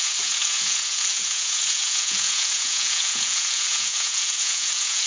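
Cod fillet and chopped garlic sizzling in hot oil and butter in a frying pan, a steady high hiss as the garlic toasts. A slotted fish spatula stirring through the pan adds soft, irregular strokes.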